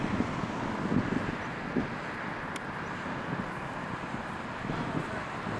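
Wind buffeting an outdoor camcorder microphone: a loud, steady rushing hiss with irregular low thumps, which drops away suddenly near the end.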